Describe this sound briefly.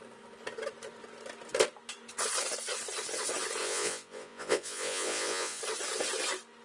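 Plastic ice-maker parts being scrubbed by hand in a stainless steel sink: scattered clattering knocks of plastic against the sink.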